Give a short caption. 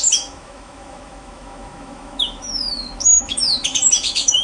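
Young African citril singing.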